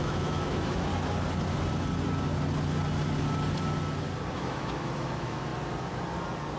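An engine running steadily with a low hum, over outdoor street noise; the hum drops a little in level about three and a half seconds in.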